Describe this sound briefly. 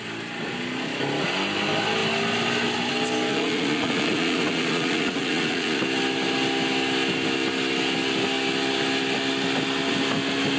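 Mercury 125 outboard motor on a Mako 171 powerboat throttling up.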